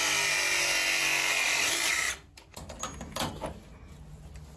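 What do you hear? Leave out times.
Milwaukee M18 battery press tool crimping a 1¼-inch MegaPress steel elbow onto black steam pipe.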